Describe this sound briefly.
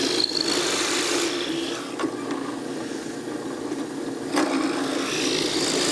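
A few knocks and clicks as the wood and bit are handled.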